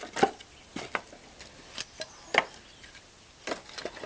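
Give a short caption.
Split kindling sticks clacking and knocking against each other as they are set one at a time into a wooden firewood bundler: a string of sharp, irregularly spaced knocks.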